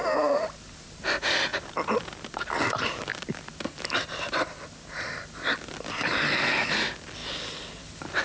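Two men struggling hand to hand, heavy strained panting, wheezing and gasping with short grunts, with scattered scuffling knocks.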